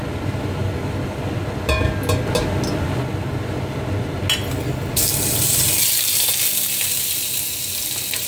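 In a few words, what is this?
frying pork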